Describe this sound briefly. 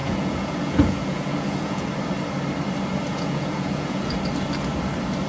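Steady low mechanical hum.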